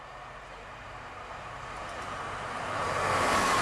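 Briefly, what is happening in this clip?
A diesel train passing.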